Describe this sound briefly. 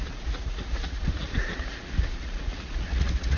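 Mountain bike rolling down a dirt trail: rumble and clatter of the tyres and frame over rough ground, with wind buffeting the camera microphone.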